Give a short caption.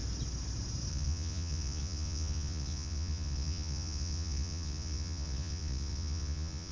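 Summer cicadas droning steadily in a high, even band over a constant low rumble.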